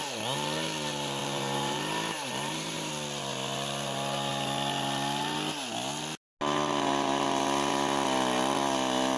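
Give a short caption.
Petrol chainsaw ripping lengthwise through a log to cut it into planks.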